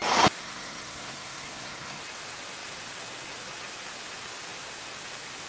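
Steady static hiss of a light aircraft's intercom and radio audio feed, with no engine tone in it; a radio voice transmission cuts off about half a second in.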